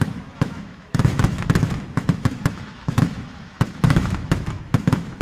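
A barrage of firecrackers: dozens of sharp bangs and cracks going off in rapid, irregular succession. They come in waves, with a brief lull about a second in.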